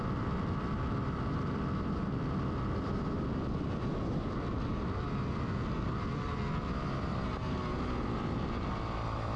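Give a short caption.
Honda XR250 Tornado's single-cylinder four-stroke engine heard onboard at speed: first a steady high-revving drone with wind rush on the straight.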